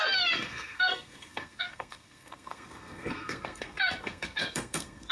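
White-faced capuchin monkeys squeaking: a high call that falls steeply just after the start, then a string of short high-pitched squeaks, with faint clicks between.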